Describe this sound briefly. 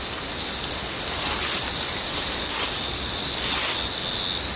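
Night insects chirping in a steady high-pitched drone.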